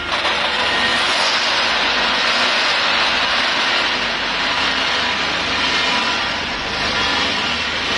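Peanuts pouring out of a stainless-steel drum roaster down its discharge chute into a metal tray, a steady, dense rattle that starts suddenly about half a second in.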